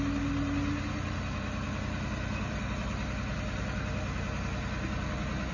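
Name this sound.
diesel engine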